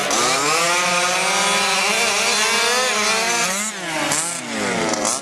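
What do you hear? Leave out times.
Small two-stroke gas engines of 1/5-scale HPI Baja RC trucks racing, more than one engine at once, with a buzzing note whose pitch keeps dropping and climbing again as the throttle is eased and reapplied through the turns.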